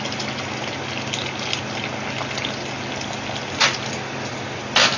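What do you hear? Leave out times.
Tap water running into a metal pot of cut daikon radish, splashing over the pieces as the pot fills, with a steady low hum underneath.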